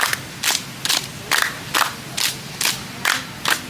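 A group clapping hands in unison, a steady beat of about two claps a second, keeping time for a clapping drinking game.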